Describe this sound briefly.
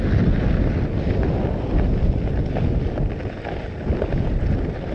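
Wind buffeting the microphone of a camera riding on a Mondraker Panzer fat bike, over a steady rumble of its wide knobby tyres rolling on gravel.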